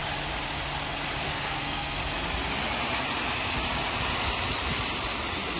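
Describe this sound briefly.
Mercedes Actros 3240 tipper lorry's straight-six diesel engine running steadily while it powers the tipping hydraulics, raising the steel body until the load of asphalt planings slides out onto the ground.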